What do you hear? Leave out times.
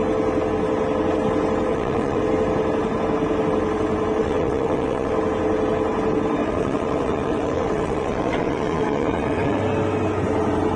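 Diesel engines of a JCB 3DX backhoe loader and a Mahindra 475 DI tractor running steadily with a constant hum.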